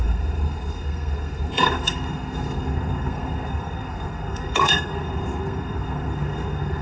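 Metal spoon clinking against a porcelain plate while rice pilaf is served: two clinks about one and a half seconds in and another quick pair about four and a half seconds in.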